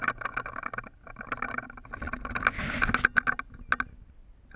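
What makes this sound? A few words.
fishing reel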